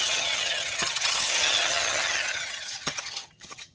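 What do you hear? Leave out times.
Bosch GSH 500 Gen 2 electric demolition hammer running in bursts.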